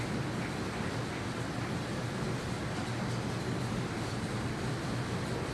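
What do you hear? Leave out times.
Belt-driven corn mill running while it grinds corn: a steady, even mechanical rumble of the machinery.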